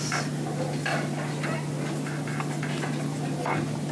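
Pen tip writing on an overhead-projector transparency: faint, irregular ticks and short scratches of handwriting, a little stronger about a second in and again near the end, over a steady low hum.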